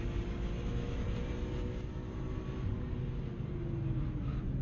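BMW E46 M3's S54 straight-six engine running hard at high revs, heard from inside the cabin. Near the end the revs fall away slowly.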